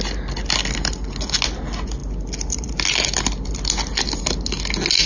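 Protective plastic film crackling and tearing as it is peeled by hand off a new watch, with louder crackles about three seconds in and again near the end.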